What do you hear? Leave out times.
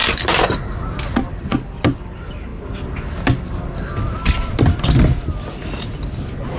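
Handling knocks and clicks on a kayak.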